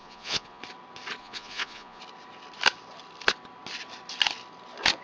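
Embroidery threads being pulled out of and snapped into the slits of a cardboard braiding disk: light rustling of cardboard and thread with about six sharp, separate clicks.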